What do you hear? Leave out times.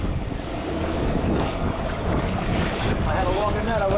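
Wind buffeting the microphone over the sound of the sea and boat on choppy water.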